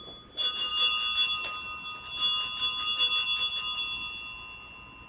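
Altar (sanctus) bell rung at the elevation of the chalice, marking the consecration of the wine. It is shaken in two rapid rounds of ringing, the first about half a second in and the second about two seconds in, and the ringing dies away toward the end.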